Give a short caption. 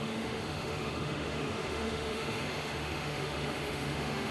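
Heavy diesel earthmoving machinery working close by: a crawler bulldozer's engine runs steadily under load as it pushes soil, and a dump truck's engine runs as well.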